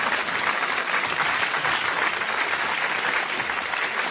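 Audience applauding: dense, steady clapping throughout.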